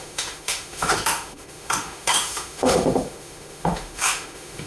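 A metal screwdriver clinking against a small metal eye hook as it is used to lever the hook round into a wooden rung: about a dozen light, irregular metallic clicks, the loudest a little under three seconds in.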